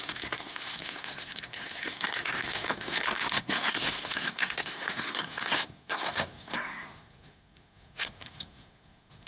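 Trading card pack wrapper being torn open and crinkled in the hands, a dense crackling for about six seconds, then a few faint clicks as the cards are handled.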